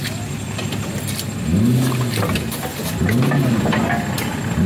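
Off-road 4x4's engine revving in three bursts, each rising then falling in pitch, as it struggles through deep mud.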